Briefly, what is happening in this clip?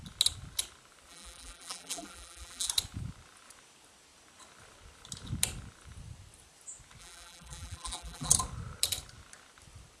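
A hand wrench tightens the nut on a stainless steel wedge anchor bolt set in concrete. It gives scattered metal clicks at irregular intervals, with soft low thumps in between.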